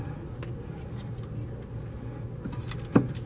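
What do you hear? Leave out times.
Small plastic items being handled: a battery in a thin plastic bag crinkling and rustling, with irregular sharp clicks and taps of hard plastic.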